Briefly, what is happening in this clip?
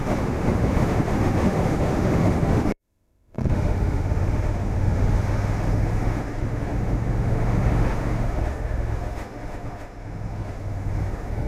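Royal Enfield Interceptor 650's parallel-twin engine running while the motorcycle is ridden, under a steady rush of wind and road noise.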